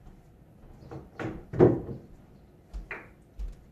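A few separate dull knocks and thumps, the loudest a little under two seconds in, followed by two low thuds about half a second apart that fit footsteps as the player walks round the pool table.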